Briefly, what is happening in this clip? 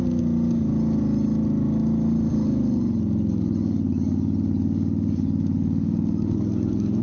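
Can-Am Renegade ATV's V-twin engine running while riding, its pitch rising and falling with the throttle.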